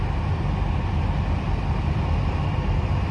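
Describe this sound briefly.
Steady low rumble of idling diesel semi-trucks, even throughout with no distinct events.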